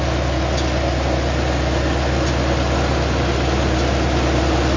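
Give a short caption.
Self-propelled peanut harvester's engine running steadily as the machine digs along the row, growing gradually louder as it draws near.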